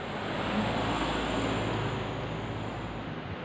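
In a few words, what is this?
vehicle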